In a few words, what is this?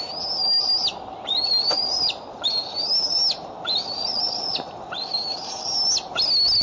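eaglet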